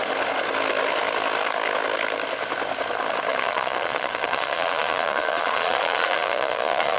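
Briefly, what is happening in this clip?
Bell UH-1 Huey-type helicopter flying in low and settling to land: the steady whine of its turbine under the fast beat of its two-bladed main rotor.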